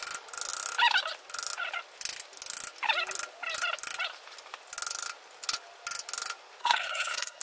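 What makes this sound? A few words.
ratchet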